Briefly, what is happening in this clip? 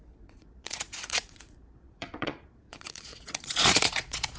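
Foil Pokémon booster pack wrapper crinkling in the hands and being opened, with scattered crackles and clicks.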